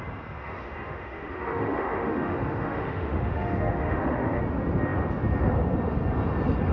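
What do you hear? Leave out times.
Jet airliner climbing out after take-off: a loud, rough engine roar with surging rumble and a faint high whine slowly dropping in pitch.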